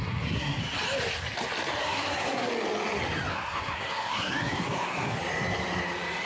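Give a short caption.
Traxxas Sledge RC monster truck's brushless electric motor whining, its pitch rising and falling as it speeds up and slows.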